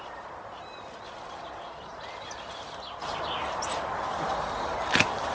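Large rhubarb leaves rustling as stalks are pulled up by hand, the rustle growing louder a little past halfway, with one sharp snap about four and a half seconds in as a stalk comes away from the crown.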